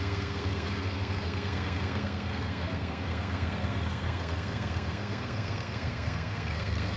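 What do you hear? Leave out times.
Allis-Chalmers WC tractor's engine running steadily under load as it pulls a weight-transfer sled down a tractor-pull track.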